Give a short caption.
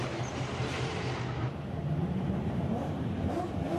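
Racing cars at full throttle on a circuit, passing one after another. The engines climb in pitch through each gear, drop back at the shifts, and fall away as the cars go by.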